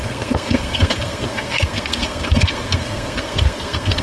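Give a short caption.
Scattered small clicks and taps at irregular intervals from handling small parts: the long Torx T15 screws and the plastic handle housing of a cordless reciprocating saw being taken apart.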